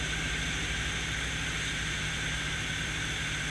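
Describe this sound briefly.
Light single-engine airplane's engine and propeller droning steadily, heard from inside the cabin on approach to land.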